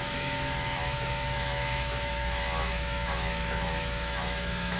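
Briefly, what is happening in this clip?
Andis electric dog clippers buzzing steadily as the blade cuts through a dog's coat.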